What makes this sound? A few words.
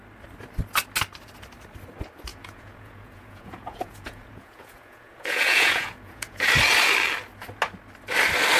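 power drill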